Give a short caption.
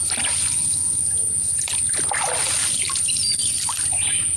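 A wooden canoe being paddled: the paddle splashes and drips in the water, with a few sharp knocks. Under it runs a steady high insect drone, and short bird chirps come now and then.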